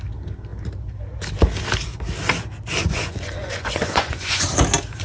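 Large paper envelope rustling and crinkling as it is folded, smoothed and opened out by hand, with a few short taps and one sharp click about four seconds in.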